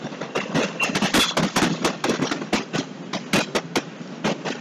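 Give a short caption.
Empty intermodal double-stack well cars of a freight train rolling past close by, the wheels clacking over the rails in a rapid, uneven run of sharp clicks over a steady rumble.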